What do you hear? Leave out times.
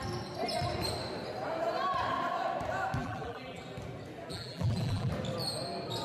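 Basketball being dribbled on a hardwood court in a large echoing hall, with scattered shouts and chatter from players and spectators.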